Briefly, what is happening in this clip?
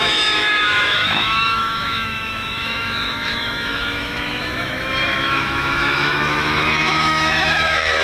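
Nitro RC helicopter's glow engine and rotor blades running at high speed during aerobatic flight.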